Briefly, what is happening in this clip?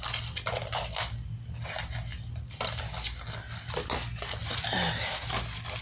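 Diamond painting kit's box and plastic packaging being unpacked by hand: irregular rustling and scraping with a few sharp clicks and knocks, over a steady low hum.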